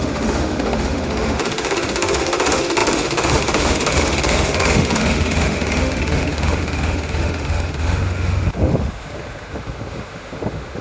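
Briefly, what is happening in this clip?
Sonalika Mileage Master 39 tractor's diesel engine running steadily as the tractor works a rear blade through mud.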